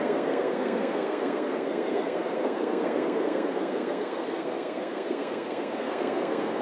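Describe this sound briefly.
Atlantic surf breaking on a sandy beach: a steady wash of waves, with louder surges several times as waves break close to the shore.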